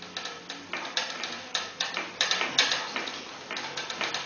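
Fingertips pressing and spreading sushi rice over a nori sheet on a plastic-wrapped bamboo rolling mat, giving irregular light clicks and ticks, about two or three a second.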